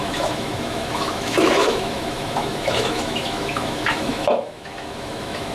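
Water running and splashing in a bathtub while a small dog is washed, with scattered splashes. There is a sharp knock about four seconds in, after which the sound goes quieter.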